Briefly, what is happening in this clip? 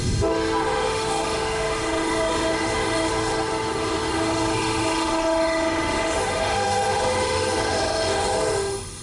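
Locomotive air horn sounding over the low rumble of a passing train.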